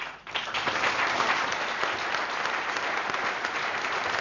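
Audience applauding, starting suddenly and swelling to full strength within about a second, then holding steady.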